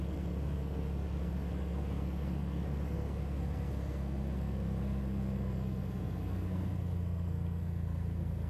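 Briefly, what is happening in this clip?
Light aircraft's piston engine and propeller droning steadily, heard from inside the cockpit along with airflow noise, while landing.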